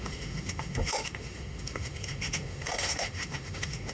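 Plastic bottle funnel clicking and crackling under gloved hands as sausage filling is pushed through its neck into a casing: one sharp click about half a second in and a cluster of crackles around two and a half seconds in, over a low steady hum.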